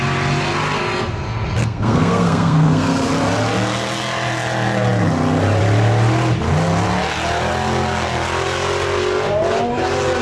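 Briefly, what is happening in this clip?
Mega truck's engine running hard at high revs, its pitch rising and falling as the driver works the throttle, over a continuous hiss of tires throwing dirt.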